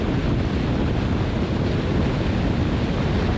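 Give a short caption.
Steady road and wind noise of a car driving along a highway.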